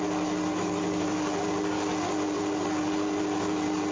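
Metal-cutting band saw running steadily, its blade sawing through a 40 mm steel rod: a loud steady hum with one strong tone over a hiss of the cut.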